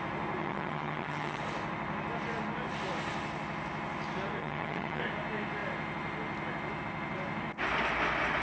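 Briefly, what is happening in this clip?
Fire engines' motors running steadily at the fireground.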